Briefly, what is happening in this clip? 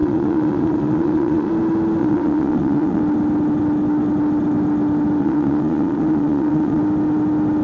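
Electric motor and propeller of a small FPV flying wing running at steady cruise throttle: a steady hum over a rush of air.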